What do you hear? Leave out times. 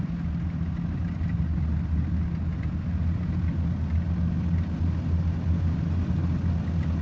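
Kubota rice combine harvester running steadily while cutting rice.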